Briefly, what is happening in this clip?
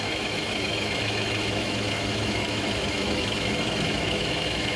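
Belt-driven lathe running steadily with a truck clutch flywheel mounted on it, a constant high whine over a mechanical hum.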